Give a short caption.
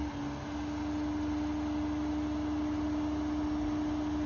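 Rear-loader garbage truck (New Way Viper body) running its packer cycle: the engine, held at raised speed, drives the hydraulics with a steady whine that sets in as the cycle starts and holds throughout, dipping briefly a few times. Occasional sharp metal clanks from the cart tipper and hopper.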